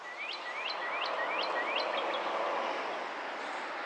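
A songbird calling a quick series of about seven rising, upslurred chirps, ending in a couple of short notes, over a broad rushing background noise that swells and fades in the middle.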